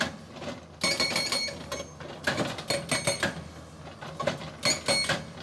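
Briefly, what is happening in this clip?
GBN 210TL hydraulic rock breaker on an excavator hammering its chisel into a boulder.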